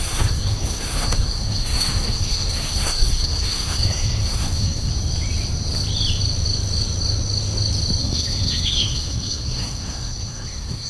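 Steady high insect trilling with a few short bird chirps and a low rumble beneath, fading out toward the end.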